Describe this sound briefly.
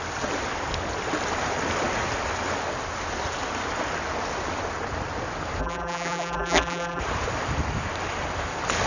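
Surf on the Gulf of Mexico.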